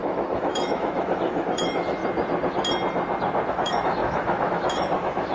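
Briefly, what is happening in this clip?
Steam locomotive 35 1097 approaching with its train, working hard.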